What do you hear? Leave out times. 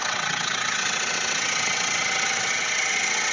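Bowl gouge cutting the inside wall of a spinning natural-edge bowl on a wood lathe, its bevel opened just enough to cut: a steady, dense shearing noise of shavings coming off.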